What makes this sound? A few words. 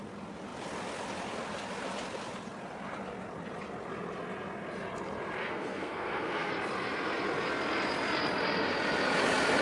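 aircraft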